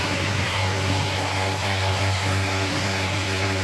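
Steady hum and hiss of aeration blowers and water pumps running at koi holding tanks, unchanging throughout.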